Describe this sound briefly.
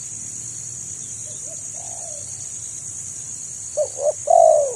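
Spotted dove (tekukur) cooing.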